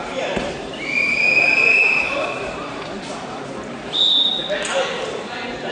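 Referee's whistle in a wrestling hall: one long steady blast of about a second, then a shorter, higher whistle near the end, over hall chatter. It comes as a pin on the mat breaks up and the wrestlers stand.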